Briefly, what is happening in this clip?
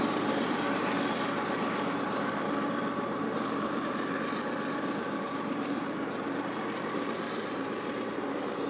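Long freight train with GE diesel-electric locomotives running past, a steady engine drone over the noise of the train, fading evenly as it draws away.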